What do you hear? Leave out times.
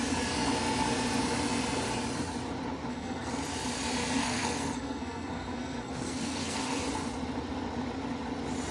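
Drill press running a wire cup brush against the inside of a rusty sheet-steel pan.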